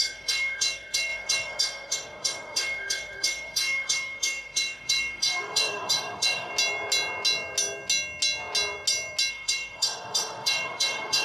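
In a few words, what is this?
crossing bell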